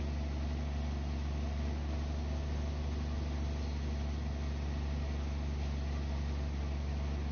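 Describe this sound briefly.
Large log band saw running with a steady, heavy low hum.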